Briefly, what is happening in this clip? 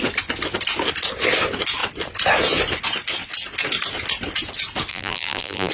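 Close-miked chewing of peeled roasted bamboo shoots: a dense, fast run of wet mouth clicks and smacks.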